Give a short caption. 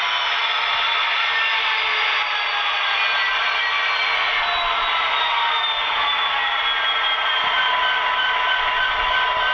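Soundtraxx Tsunami 1 sound decoder in an HO-scale Athearn Genesis SD70, playing diesel locomotive engine sound through the model's small speaker as the model runs.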